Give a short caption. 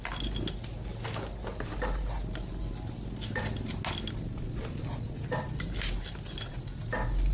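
Hand-cranked areca nut husker cracking and stripping dried areca nuts: irregular sharp clicks and metallic clinks as the nuts are crushed in the turning mechanism, over a low rumble from the crank.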